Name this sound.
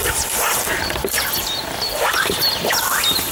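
rustling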